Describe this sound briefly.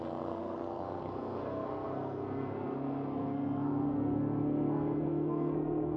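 Two Ford F-150 pickup trucks launching and running side by side at full throttle down a drag strip, engines climbing in pitch.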